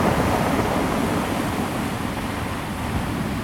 Daren Township, Taitung County - Sound of the waves
In the circular stone shore, The weather is very hot
Zoom H2n MS +XY